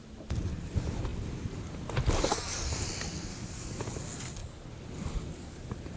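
A cast with a baitcasting rod and reel: the spool whirs with a slightly falling pitch for about two seconds as line pays out, over wind and handling noise on the microphone. A steady electric trolling-motor hum stops about half a second in.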